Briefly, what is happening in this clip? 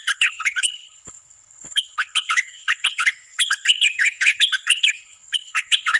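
Stripe-throated bulbul singing.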